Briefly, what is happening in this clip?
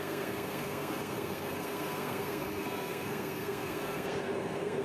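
Riverboat engine running steadily underway, with a constant pitched drone over the noise of the boat moving through the water.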